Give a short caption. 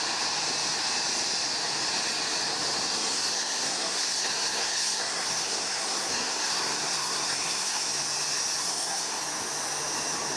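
Twin Rolls-Royce Trent 1000 turbofans of a Boeing 787 Dreamliner running at taxi power.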